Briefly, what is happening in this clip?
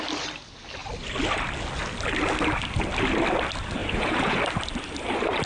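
Small waves lapping and splashing against a lakeshore close to the microphone, with many short splashes.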